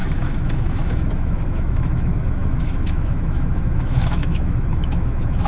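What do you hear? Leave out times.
Biting into and chewing a crispy Popeyes spicy fried chicken sandwich, with scattered crunches and crinkles of its paper wrapper, over a steady low rumble in the car cabin.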